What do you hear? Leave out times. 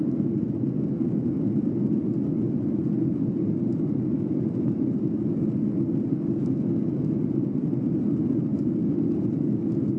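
Steady low cabin roar inside a Boeing 737-800 with CFM56-7B engines: engine and airflow noise, heaviest in the low range. Faint creaking of the cabin interior ticks through it as the airframe vibrates.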